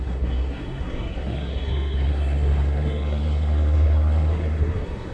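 Chopped onions frying in oil in a steel kadhai as they are stirred with a spoon, under a low rumble that swells from about one and a half seconds in and fades again just before the end.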